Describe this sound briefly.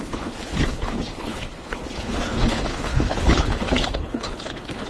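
Mountain bike riding downhill over dry dirt and rock: tyre noise on the trail with irregular knocks and rattles of the bike over bumps.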